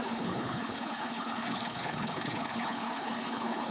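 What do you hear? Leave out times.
End mill cutting a counterbore in a metal workpiece on a CNC milling machine: a steady, grating cutting noise over a constant machine hum.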